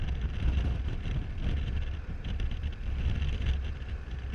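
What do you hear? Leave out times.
Honda Africa Twin 1100's parallel-twin engine and heavy wind noise on the microphone while riding at road speed.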